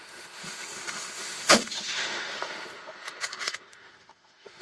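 A single gunshot about two seconds in, echoing briefly afterwards, followed by a few faint light clicks.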